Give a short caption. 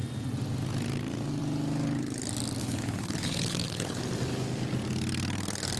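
A long procession of cruiser and touring motorcycles riding past one after another, their engines swelling and fading as each bike goes by.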